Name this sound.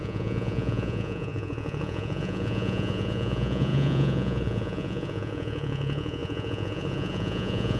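engine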